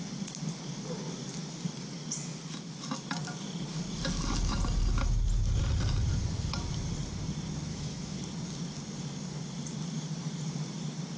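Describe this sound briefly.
Metal clinks and scrapes as a cast-iron Dutch oven lid heaped with hot coals is worked with a lid lifter and lifted off.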